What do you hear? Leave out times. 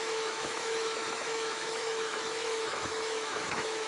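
Electric hand mixer beating cake batter: a few light knocks.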